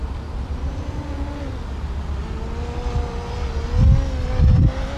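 Electric RC model plane's motor and propeller running overhead: a steady pitched hum that rises slightly, over a low wind rumble on the microphone. Two loud low thumps come about four seconds in and half a second later.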